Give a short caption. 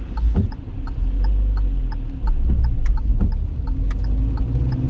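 Car engine and tyre rumble heard from inside the cabin as the car pulls away from a standstill and accelerates on a wet road.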